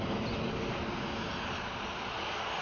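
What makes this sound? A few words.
jet airliner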